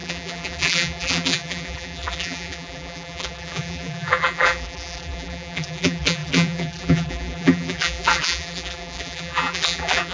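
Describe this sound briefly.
Irregular small clicks and taps of a ZTE Skate Pro mobile phone's plastic housing being handled and pressed together by hand, its clips snapping into place, with a few sharper, louder clicks among them.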